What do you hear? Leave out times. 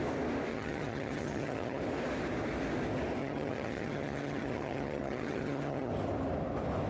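Long Island Rail Road M7 electric train running over a steel elevated viaduct.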